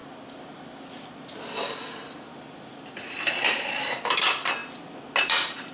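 China plates being handled and slid across a countertop, with scraping and rubbing, then two sharp clinks near the end.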